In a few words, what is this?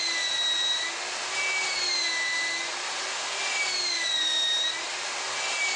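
electric drill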